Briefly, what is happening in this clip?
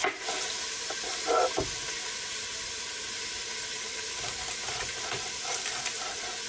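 Cubed chicken sizzling in olive oil in an Instant Pot on sauté, a steady frying hiss. Scattered knife knocks and taps on a cutting board as an onion is peeled and cut.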